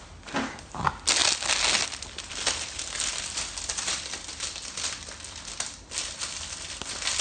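Plastic wrapper of a snack cake crinkling as it is handled and squeezed, starting about a second in with a brief pause near the end.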